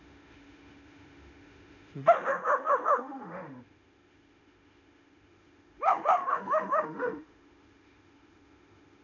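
Four-month-old German shepherd puppy barking in two quick runs of six or seven barks each, the first about one and a half seconds in and the second about five and a half seconds in.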